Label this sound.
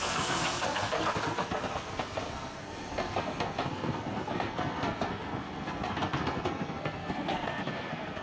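steam locomotive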